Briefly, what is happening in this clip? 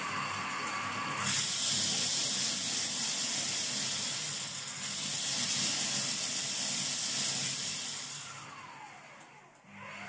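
Electric food processor motor running steadily with a whine while it beats eggs for a sponge cake.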